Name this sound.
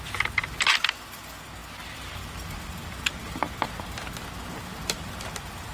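rifle bolt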